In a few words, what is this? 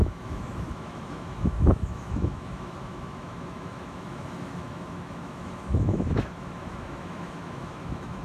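wind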